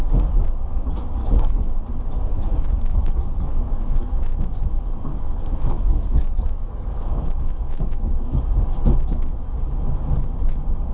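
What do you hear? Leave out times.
Running noise inside the cab of a U 52600 Citadis Dualis tram-train as it rolls over points and rail joints: a steady low rumble with frequent short clicks from the wheels.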